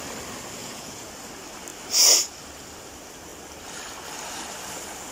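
Steady wind and sea-surf noise, with one short, sharp burst of hissing noise about two seconds in.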